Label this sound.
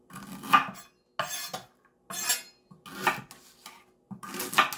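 knife chopping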